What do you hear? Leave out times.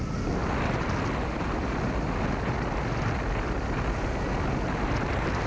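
Steady wind rush buffeting the microphone of a 2015 Yamaha FJ-09 motorcycle ridden at a constant speed, with the bike's three-cylinder engine running underneath.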